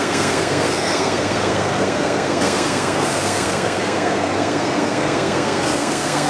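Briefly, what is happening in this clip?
Veneer splicer machine running: a steady, loud mechanical noise with a faint low hum and a few short hisses.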